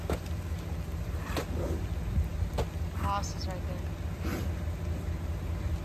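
A vehicle engine idling in the background: a steady low rumble. It is broken by a few sharp rustles from a paper feed sack being shaken, and a short call a little past halfway.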